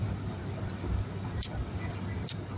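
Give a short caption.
Steady low drone of a vehicle driving along a road, heard from inside the cabin.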